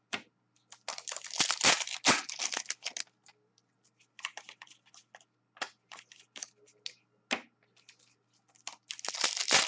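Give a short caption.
Foil-wrapped hockey card packs handled and torn open by hand, the wrappers crinkling in repeated bursts of crackly rustling, with small clicks and taps between.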